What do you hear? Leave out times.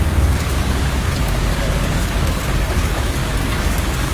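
Steady heavy rain falling in a thunderstorm, with a low continuous rumble underneath.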